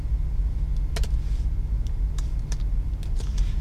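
Computer keyboard keystrokes, a handful of sparse, separate clicks, over a steady low hum.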